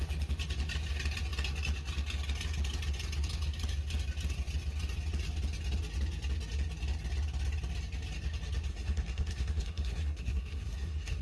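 1985 Chevrolet C10's ZZ4 350 small-block V8 idling steadily, a loud low rumble through long-tube headers and Spintech ProStreet 6000 mufflers that exit just ahead of the rear tires.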